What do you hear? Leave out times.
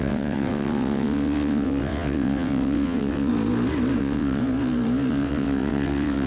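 Two-stroke enduro motorcycle engine, a GasGas EC300 TBI, being ridden with constantly changing throttle, its pitch rising and falling.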